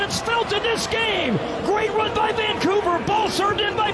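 Many voices shouting and cheering over one another in a stadium, with scattered claps and thumps, in celebration of a goal.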